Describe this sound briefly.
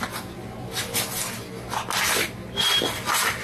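Parcel wrapping being pulled open by hand: a string of irregular short rustles and crackles of packaging.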